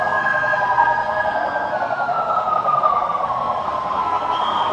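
Several convoy escort sirens sounding at once: long, slow wailing tones that fall and rise over seconds and overlap, with a rapid pulsing siren beneath them.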